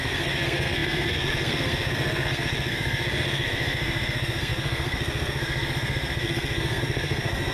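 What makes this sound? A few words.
motorcycle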